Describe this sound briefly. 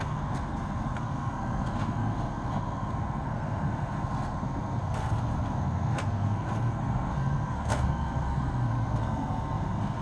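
Fire engine's diesel engine running steadily, a low rumble with a faint steady tone above it and scattered sharp clicks and knocks.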